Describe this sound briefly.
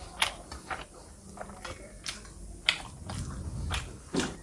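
Close-miked eating by hand: wet chewing and lip smacks of rice with fish curry, with many sharp mouth clicks. Two low thuds come later.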